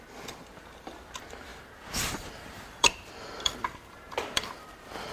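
A handful of faint, scattered metal clicks and light taps as small steel pry bars are set against the timing chain sprockets on the front of a Ferguson 23C diesel engine block, ready to lever the crankshaft gear off.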